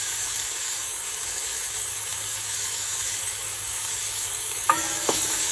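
Chopped onions and carrots sizzling steadily in hot oil in an enamelled cast-iron Dutch oven, a sign that the vegetables are cooking. About four and a half seconds in, a wooden spoon knocks against the pot with a short ring as stirring starts.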